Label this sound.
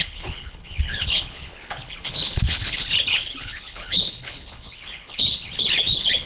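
budgie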